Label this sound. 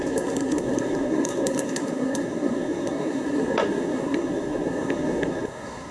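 aluminium foil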